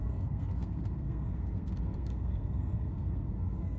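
Jet cabin noise inside a Boeing 737-800 descending on approach: a steady low rumble of the CFM56 turbofan engines and airflow, heard from a rear window seat.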